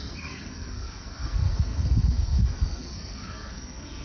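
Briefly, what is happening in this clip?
Outdoor ambience of insects making a steady high buzz while birds chirp in short repeated notes now and then.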